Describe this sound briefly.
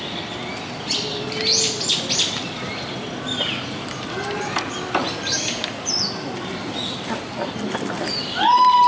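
Small birds chirping with short high calls scattered throughout.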